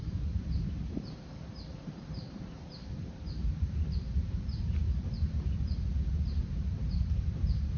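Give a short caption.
Outdoor pondside ambience.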